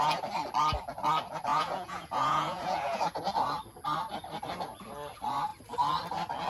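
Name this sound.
goose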